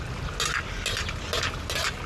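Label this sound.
ladle and wok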